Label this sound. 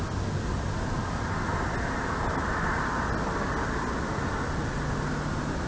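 engine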